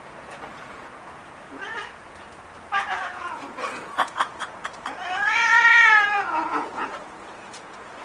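Orange tabby cat yowling in protest as a dog mouths and pins it: a few short cries a little past two and a half seconds in, then one long, loud yowl that rises and falls in pitch about five and a half seconds in. A few sharp clicks come between the cries.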